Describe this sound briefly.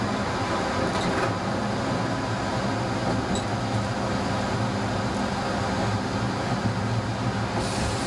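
Diesel engine of a ČD class 854 railcar running steadily, heard from inside the driver's cab as the train travels.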